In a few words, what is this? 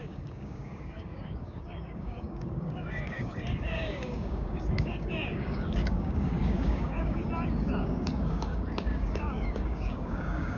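shouting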